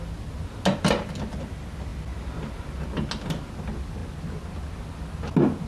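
A plastic switch faceplate being handled and pressed into place over two toggle switches: a few sharp plastic clicks and taps, with the loudest single click about five seconds in.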